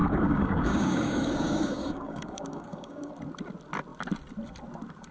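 Underwater rush of a diver's exhaled bubbles, starting suddenly and fading over about two seconds. Scattered clicks and a couple of knocks from gear follow around four seconds in.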